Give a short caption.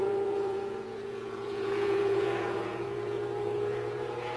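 Soma gyroplane's 120 hp Yamaha snowmobile engine and propeller running in flight overhead, a loud steady pitched sound.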